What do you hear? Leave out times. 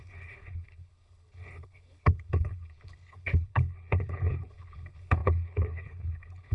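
Kayak paddles splashing in the water and knocking against a plastic tandem kayak, over a steady low rumble.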